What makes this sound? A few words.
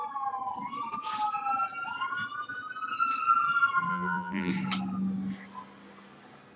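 siren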